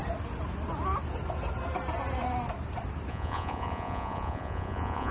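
Flock of crested Polish chickens clucking, with a string of short, drawn-out calls one after another, the loudest right at the start. A steady low hum runs underneath.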